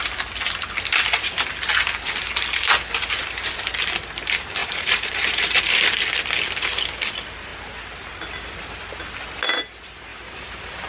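Small metal engine parts clinking and rattling on a workbench as they are handled and rummaged through, with rustling in between. About nine and a half seconds in comes one sharp metallic clink that rings briefly.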